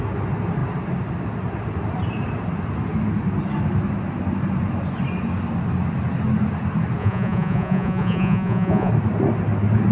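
A steady low outdoor rumble, growing slightly louder toward the end, with a short high chirp about every three seconds.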